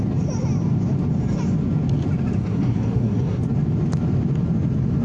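Steady low rumble of a jet airliner's cabin in flight: engine and airflow noise heard through the fuselage. There is a faint sharp click about four seconds in.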